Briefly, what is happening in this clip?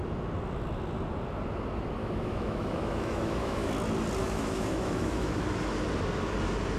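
Steady road traffic at a busy multi-lane intersection: cars, buses and trucks passing and idling.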